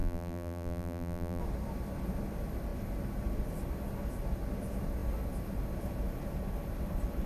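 Steady low cabin rumble of an airliner taxiing, its jet engines at idle and the wheels rolling over the taxiway, heard from inside the cabin, with a faint steady hum over it.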